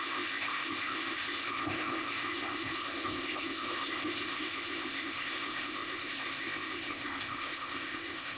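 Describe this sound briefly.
Water added to golden-brown fried onions in hot oil, sizzling and bubbling in a covered steel pot, with a steady hiss that slowly dies down.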